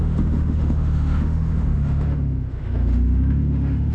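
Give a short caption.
Jeep Wrangler's engine running at low speed up a rocky off-road climb, its pitch rising and falling with the throttle. Short spells of crunching and scraping from the tyres on rock come and go a few times.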